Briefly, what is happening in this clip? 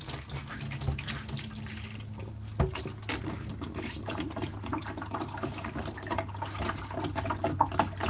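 Water pouring from a condenser tumble dryer's plastic water tank into a stainless steel sink, splashing onto the steel and running toward the drain.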